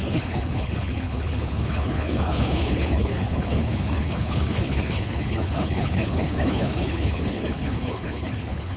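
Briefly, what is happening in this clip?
CSX coal train's open-top coal cars rolling past, a continuous rumble of steel wheels on the rails with clickety-clack from the wheel trucks, swelling and easing in loudness now and then.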